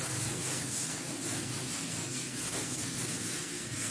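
Chalkboard duster wiping chalk off a blackboard in rhythmic back-and-forth strokes.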